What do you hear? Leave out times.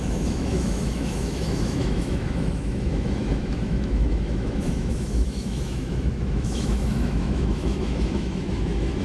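Double-stack intermodal container cars rolling past on steel rails: a steady loud rumble with the clickety-clack of wheels over the rail joints.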